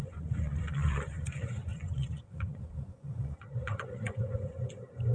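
Car interior noise while driving: a steady low engine and road rumble inside the cabin, with a few light clicks.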